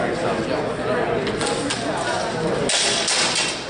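Onlookers' chatter echoing in a large hall during a longsword fencing exchange, with a few short sharp swishes about three seconds in as the fencers close.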